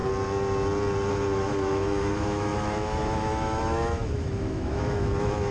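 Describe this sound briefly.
Dwarf race car's motorcycle-derived engine at racing speed, heard on board.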